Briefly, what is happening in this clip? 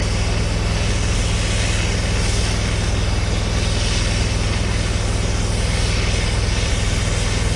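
Torch gouging the cracked steel of an excavator stick.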